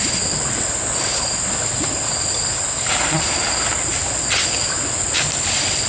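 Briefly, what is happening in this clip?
Insects calling: one holds a steady high-pitched drone.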